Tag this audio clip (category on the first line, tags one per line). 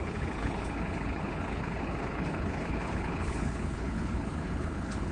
Soundscapes > Urban
bus
traffic
bus-stop